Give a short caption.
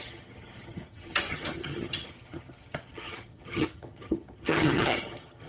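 Handling noise as a Trangia 25 aluminium cook set is worked in a tight-fitting fabric gas mask bag.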